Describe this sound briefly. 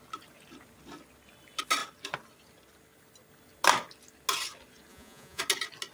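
Perforated metal spatula scraping and knocking against a pressure cooker pot while stirring chicken pieces into onions and tomatoes. A few short, sharp scrapes come in bursts.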